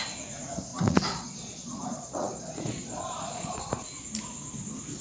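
Crickets chirring steadily in the background. A few brief knocks and rustles from handling come near the start, about a second in and once after four seconds.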